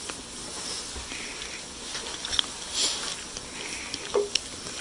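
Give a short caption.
A man quietly chewing a piece of communion bread.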